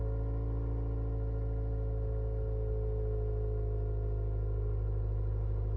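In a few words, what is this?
car exhaust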